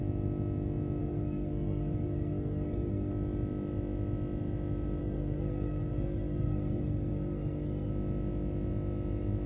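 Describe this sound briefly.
Airbus A330-200's Rolls-Royce Trent 700 turbofan engines at climb power just after takeoff, heard from inside the cabin over the wing: a steady drone of several fixed tones over a low rumble.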